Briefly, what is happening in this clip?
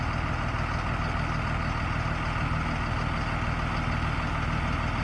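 Caterpillar 3116 6.6-litre six-cylinder diesel engine of a bucket truck idling steadily.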